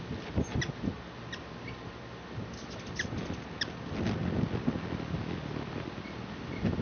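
Hummingbirds giving short, high chip and squeak calls, scattered irregularly and sometimes in quick pairs, over low gusts of wind on the microphone.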